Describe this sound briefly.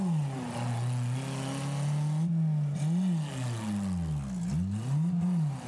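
Suzuki Samurai off-road 4x4 engine working hard under load in deep mud.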